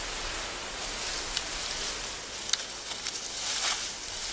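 Steady hiss of forest ambience, with a few light snaps and rustles in the second half.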